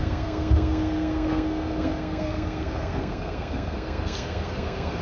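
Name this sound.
diesel engine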